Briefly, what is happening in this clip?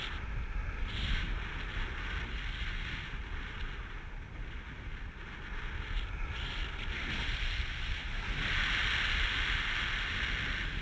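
Airflow of paraglider flight buffeting the action camera's microphone.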